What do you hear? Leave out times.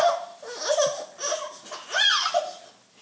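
Young child laughing in short, high-pitched bursts.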